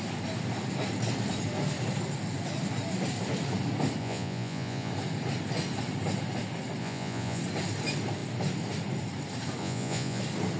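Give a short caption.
Container freight train wagons rolling past close by, a steady rumble and clatter of wheels on the rails.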